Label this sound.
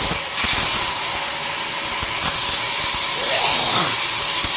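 band saw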